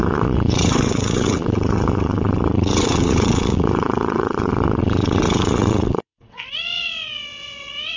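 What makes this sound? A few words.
cat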